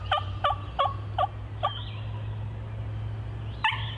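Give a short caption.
Wild turkey yelping.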